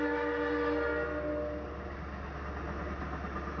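Amtrak Pacific Surfliner train's horn sounding a multi-note chord that drops slightly in pitch at the start and stops about two seconds in. The steady rumble of the passing bi-level passenger cars on the rails continues after it.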